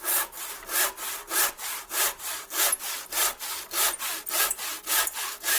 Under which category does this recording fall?
Sound effects > Other mechanisms, engines, machines